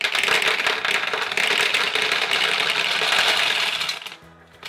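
A stream of gumballs pouring out of a plastic cube and clattering into a plastic tub, a dense, loud rattle that dies away after about four seconds, with a few last balls clicking near the end.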